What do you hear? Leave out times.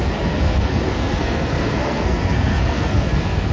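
Ocean surf breaking and washing up the shore, a steady rushing, with wind rumbling on the microphone.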